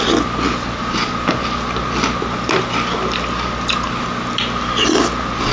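Mouthfuls of crunchy Reese's Puffs cereal being bitten and chewed, with several sharp clicks of a metal spoon against a plastic bowl, the loudest about four and a half seconds in.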